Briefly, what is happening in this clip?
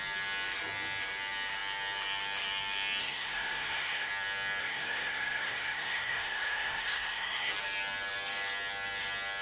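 Electric hair clipper fitted with a number one clipper comb running with a steady buzz while cutting short hair at the nape. Short, crisp crackles through the buzz as the blades pass through the hair.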